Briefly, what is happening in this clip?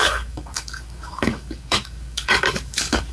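Passion fruit being eaten from the shell with a metal spoon: scattered crunches of the seeds being chewed and a few sharp spoon clicks, with quiet gaps between them.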